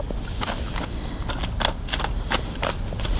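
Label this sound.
chickens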